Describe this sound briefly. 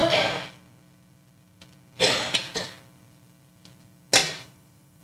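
Brass communion ware being handled on a table: a metal lid lifted off a tray and trays moved and set down, giving four separate sharp clatters and clinks.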